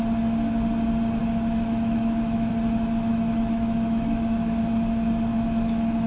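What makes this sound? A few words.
machine hum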